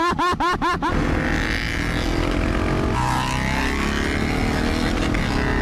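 A laugh, then a KTM motorcycle engine heard from on board, revving as the bike accelerates. It changes pitch at a gear change about two and a half seconds in.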